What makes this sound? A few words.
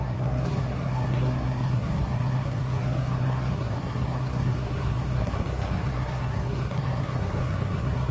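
cattle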